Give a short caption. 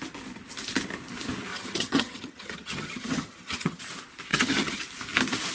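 Cardboard shipping box being handled and opened by hand: irregular rustling, scraping and tapping of cardboard and packing tape.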